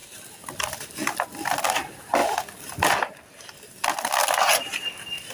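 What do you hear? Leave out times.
Lumps of dry mud crunching and crumbling in bare hands, with gritty dirt sifting and pouring into a plastic tub. The crunches come irregularly.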